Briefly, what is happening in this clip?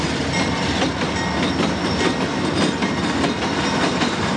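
Freight train of covered hopper cars rolling past close by, the wheels rumbling and clicking over the rail joints. After a cut the sound is quieter.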